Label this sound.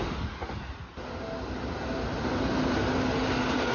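train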